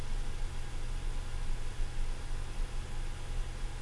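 A steady low hum with a faint hiss, the constant background noise of the recording, with no other event in it.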